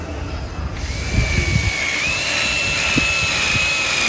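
Power drill-driver with a long bit driving a bolt through a metal bracket into a wooden leg: a steady motor whine starts about a second in, steps up slightly in pitch partway through, and stops abruptly near the end.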